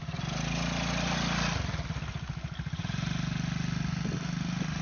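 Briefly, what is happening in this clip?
Small engine of a child's four-wheeler running steadily at low speed as the quad is driven across grass.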